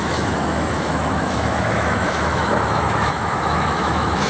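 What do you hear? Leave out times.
Steady rushing noise with a low rumble underneath and a few faint clicks: wind and handling noise on a handheld camera's microphone while climbing in a tree.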